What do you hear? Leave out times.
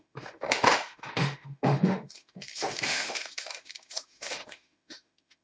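A box of trading cards being opened and its wrapped packs pulled out and stacked: irregular crinkling and tearing of wrapping, in uneven bursts.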